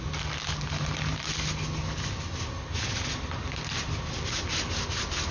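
Plastic seasoning sachet crinkling as it is squeezed and shaken out over a pan, a string of short irregular rustles, over a steady low hum.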